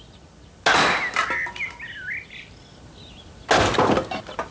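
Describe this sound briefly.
Birds chirping in short, curling calls throughout, with about half a dozen sudden louder sounds in between.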